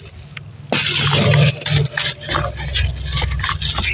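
A hard, dried soil ball breaking apart in rubber-gloved hands: a sudden crack about a second in, the loudest moment, then crumbling and scattered gritty crackles of crumbs.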